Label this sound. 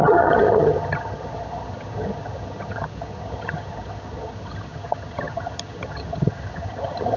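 water gurgling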